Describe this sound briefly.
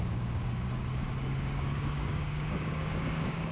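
MGC-GT's straight-six engine pulling the car under load.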